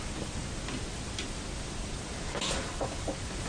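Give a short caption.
Light clicks and taps of soldering work.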